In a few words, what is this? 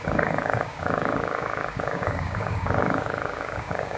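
cat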